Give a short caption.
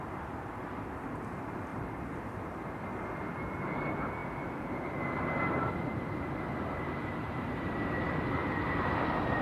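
Jet airliner's engines passing.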